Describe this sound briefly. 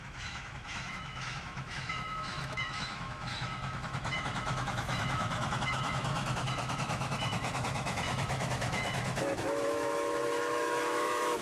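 A 1910 Canadian Locomotive Company 2-6-0 Mogul steam locomotive comes on with its exhaust beating in a quick, even rhythm.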